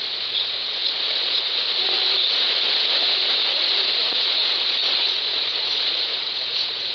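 Shortwave static: a steady hiss from a Retekess V115 receiver tuned to an AM broadcast on 15305 kHz, swelling between about one and a half and three and a half seconds in. Faint traces of the broadcast programme sit underneath.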